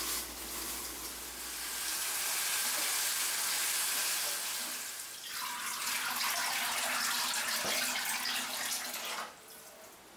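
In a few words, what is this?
bird; running water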